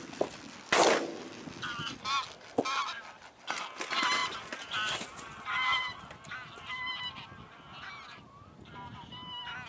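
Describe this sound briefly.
A flock of geese honking, many overlapping calls.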